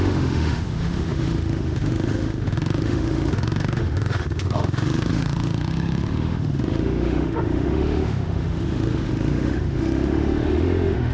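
Pit bike engine running as the bike is ridden along a dirt trail, the throttle opening and easing every second or two. Rattles and knocks from the bike come through over the rough ground around the middle.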